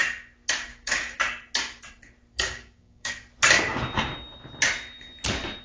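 Fencing blades clashing in a bout: a run of sharp metallic clinks, two or three a second. About four seconds in, an electric scoring box starts a steady high tone and holds it, signalling a touch.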